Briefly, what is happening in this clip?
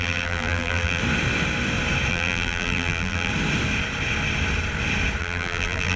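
Kawasaki ER-6n's parallel-twin engine running steadily at a highway cruise of about 120 to 130 km/h, mixed with steady wind noise.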